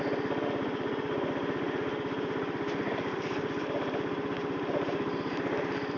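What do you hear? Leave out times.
Motorbike engine idling steadily at rest.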